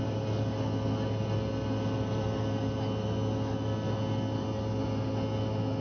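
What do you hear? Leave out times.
Cabin noise of a Bombardier CRJ-900's rear-mounted GE CF34-8C turbofan engines heard from a rear window seat as the jet rolls along the runway: a steady drone with a strong low hum and several steady whining tones.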